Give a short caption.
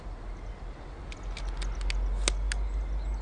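Low, steady rumble of a slow-moving freight train of boxcars rolling along the tracks.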